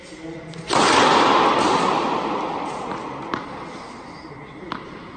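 Tennis serve: the racket strikes the ball with one sharp crack about half a second in, its echo dying away slowly through the hall over a couple of seconds. A few faint light taps follow later.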